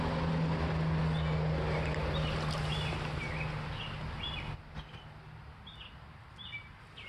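Legs wading through shallow creek water, a steady splashing and sloshing that stops suddenly about four and a half seconds in. Small birds chirp throughout.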